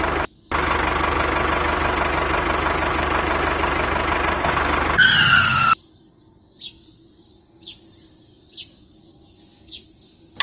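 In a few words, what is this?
engine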